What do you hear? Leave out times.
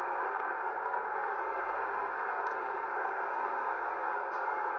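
Steady hiss of shortwave band noise from the Yaesu FTDX-1200 transceiver tuned to 14.270 MHz on the 20-metre band, an open channel between two stations' transmissions. The hiss is held within the narrow single-sideband voice passband.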